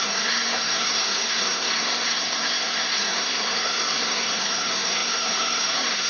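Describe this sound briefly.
Band saw running steadily while its blade cuts a slot into a white plastic cutting-board insert.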